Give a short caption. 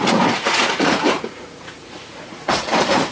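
A few sharp knocks and rustles of a small cardboard box being handled and set down on a table.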